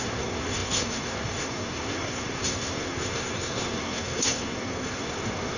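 Knife cutting through watermelon on a cutting board: scattered soft clicks and scrapes, with one sharper tap about four seconds in.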